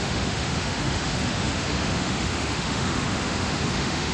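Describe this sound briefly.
Waterfall rushing.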